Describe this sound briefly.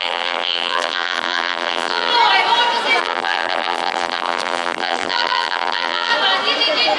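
Women's voices speaking through microphones and a PA, over a background of crowd chatter.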